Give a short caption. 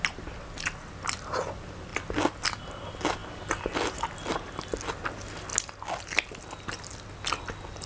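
Close-miked chewing and biting as a meal of rice, curry and vegetables is eaten by hand, with many short mouth clicks over a steady low hum.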